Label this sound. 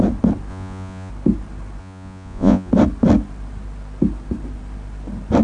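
pen nib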